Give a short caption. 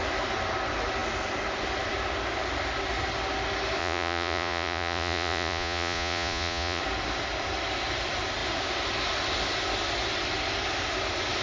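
Airbus Beluga XL's twin Rolls-Royce Trent 700 turbofan engines running at taxi power as the aircraft rolls past, a steady jet rumble and hiss with several whining tones, growing slightly quieter.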